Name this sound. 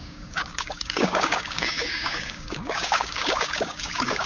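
water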